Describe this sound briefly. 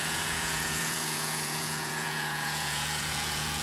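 Quad bike engine running at a steady, unchanging pitch as the machine is ridden across sand, a constant drone with noise over it.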